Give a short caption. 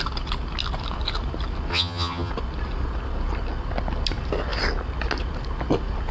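Chewing and biting of soft, fatty braised pork belly, with irregular mouth clicks throughout, over a steady low hum.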